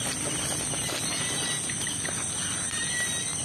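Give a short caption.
Night insects trilling steadily at a high pitch, with faint short chirps and a few scattered soft clicks and rustles.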